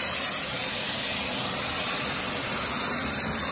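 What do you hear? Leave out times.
Stick vacuum cleaner running steadily with a hissing suction rush.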